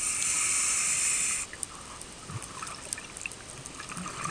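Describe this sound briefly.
Scuba diver breathing through a regulator underwater.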